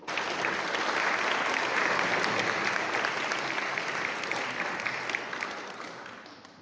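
Audience applauding: a burst of clapping that starts abruptly just after the start, holds, then slowly dies away over the last two seconds.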